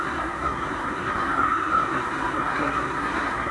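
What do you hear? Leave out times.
Honda XR150L single-cylinder motorcycle engine running at a steady cruising speed, with wind rumble on the camera's microphone.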